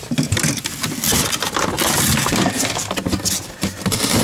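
Rummaging in a hard plastic ice-fishing box: tackle clattering and rattling with many sharp clicks, then the box lid shut.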